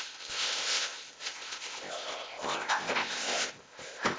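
Clear plastic packaging bag crinkling and cardboard rustling as packaging is handled. The rustling comes in two spells, one at the start and a second, louder one a little past the middle.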